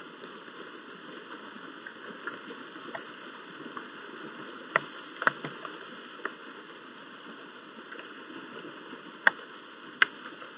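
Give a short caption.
Steady hiss of background noise, with a few sharp clicks.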